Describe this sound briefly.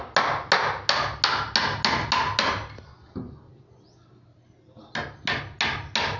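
Hammer nailing wooden boards of a door frame.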